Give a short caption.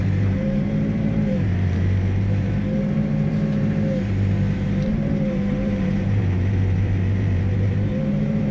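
Backhoe's diesel engine running steadily, heard from the operator's cab.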